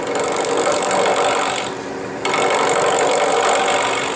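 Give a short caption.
Wood lathe running with a steady hum while a skew chisel cuts into the spinning wood blank.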